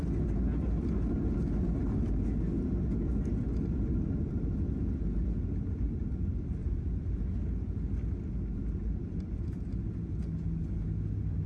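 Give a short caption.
Cabin noise of a Boeing 737-800 landing, heard from a seat over the wing: a steady rumble of its CFM56 engines and airflow on final approach.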